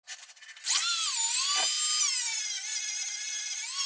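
Dremel rotary tool running at high speed and sanding the oxide off a bare aluminium crossbow frame: a loud, high whine that starts about a second in after a few short stutters, its pitch dipping and recovering as the bit bears on the metal.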